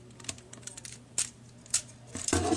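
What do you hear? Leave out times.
Hard plastic parts of a Transformers Scorponok deluxe action figure clicking as its joints and legs are moved by hand, a few separate clicks spaced out.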